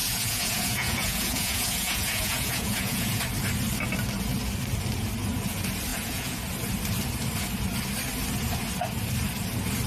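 Scrambled egg and green vegetables sizzling in a wok as they are stir-fried with a wooden spatula, with a few sharp taps of the spatula against the pan and a steady low rumble underneath. The sizzle thins out near the end.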